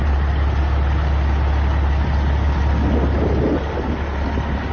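Truck engine running steadily: a loud, deep hum with a broad noisy rumble over it.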